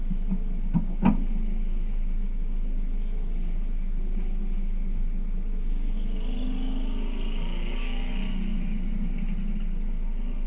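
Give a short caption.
1999 Mazda Miata's four-cylinder engine idling steadily, heard from the open-top cabin.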